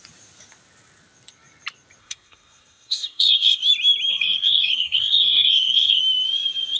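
Indian ringneck parakeet whistling: a loud, clear whistle starts about halfway through, warbles with quick dips in pitch, then holds one steady note for about two seconds before stopping abruptly. A few faint clicks come before it.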